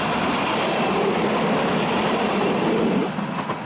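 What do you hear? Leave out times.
Stadler GTW 2/6 diesel railcar passing close by: its rolling noise builds.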